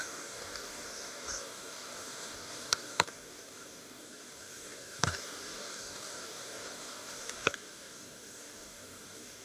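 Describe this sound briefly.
Handling noise of a camera on a pole being gripped and moved: scattered sharp clicks and knocks.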